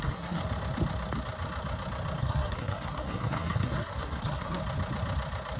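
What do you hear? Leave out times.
Ford 6610 tractor's four-cylinder diesel engine running, with its engine speed rising and holding steady a few times while the front loader is worked and the tractor drives off.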